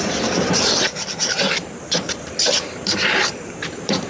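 A hand mixing sticky Bisquick dumpling dough in a metal bowl. Steady rubbing and squishing for about the first second, then scattered sharp scrapes and knocks against the bowl.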